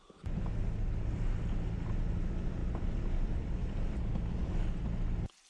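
Flatbed ute driving along a dirt track: a loud, steady rumble of engine and road noise. It starts abruptly about half a second in and cuts off about half a second before the end.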